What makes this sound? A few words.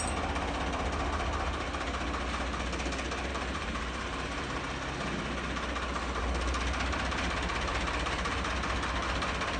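tractor engine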